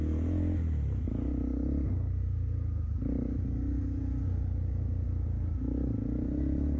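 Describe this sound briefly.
An off-road vehicle's engine running with a steady low rumble, the throttle rising and easing off repeatedly, with some clatter.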